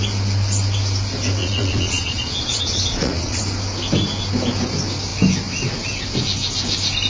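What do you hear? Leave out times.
European goldfinches chirping and twittering, a dense run of quick high-pitched notes, with fledglings begging at the nest while an adult feeds them.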